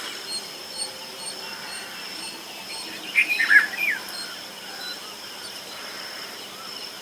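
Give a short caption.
Red-vented bulbuls calling.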